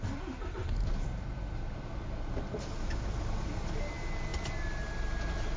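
Scania R450 lorry's diesel engine running at idle, a steady low rumble heard from inside the cab, with a couple of faint clicks.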